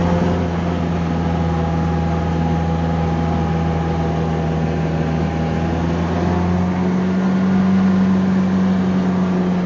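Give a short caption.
A road vehicle's engine running steadily while under way.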